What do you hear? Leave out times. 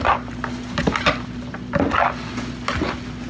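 Chopsticks and a metal spoon tossing a wet shredded salad in a plastic bowl: irregular clicks and scrapes of the utensils against the bowl. A faint steady hum runs underneath.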